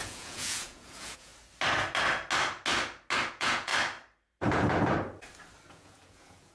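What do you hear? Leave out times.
Laminate floor planks being fitted and knocked into place.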